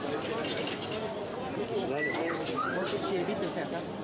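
Crowd chatter at an open-air market: many overlapping voices, with no single speaker clear. Just after the middle, two short high calls rise and fall in pitch above the babble.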